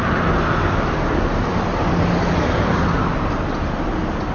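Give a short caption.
Road traffic on a city street: cars and vans driving past with a steady engine and tyre noise.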